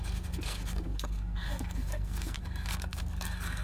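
Steady low rumble of a moving car heard from inside the cabin, with scattered short rustles and clicks of things being handled close to the phone.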